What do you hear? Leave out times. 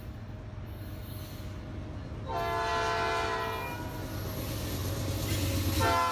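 Norfolk Southern diesel freight locomotive sounding its multi-chime air horn as it approaches and passes.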